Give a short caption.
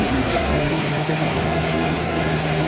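Cabin sound of a 2011 Orion VII hybrid transit bus underway.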